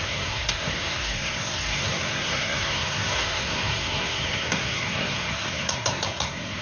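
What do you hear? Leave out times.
White cabbage sizzling steadily as it fries and browns in a stainless steel pot while being stirred with a plastic spoon.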